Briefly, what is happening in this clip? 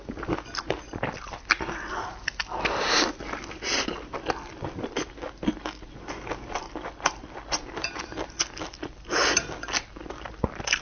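Close-miked eating: hot and sour sweet potato noodles slurped from a bowl of soup, alternating with chewing and crunchy bites of a crisp sesame flatbread. Many small wet clicks.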